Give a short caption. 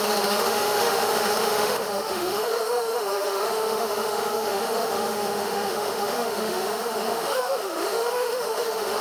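DYS BE1806 2300KV brushless motors spinning 5-inch props on a ZMR250 racing quadcopter, whining steadily in flight, the pitch wavering up and down with the throttle.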